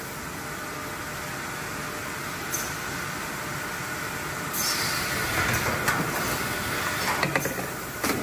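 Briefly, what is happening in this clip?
Automatic PET jar blow moulding machine running.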